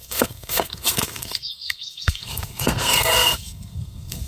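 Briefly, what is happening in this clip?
Heavy cleaver chopping on a wooden cutting board: a run of sharp, separate strikes at uneven spacing.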